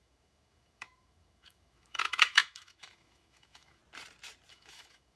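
Handheld tulip-shaped craft punch cutting a tulip out of cardstock: a sharp click about a second in, then a loud crunch as the punch goes through the paper a little before the middle, followed by softer rustles and clicks as the paper is worked back out of the punch.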